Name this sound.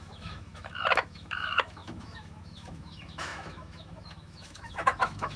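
hen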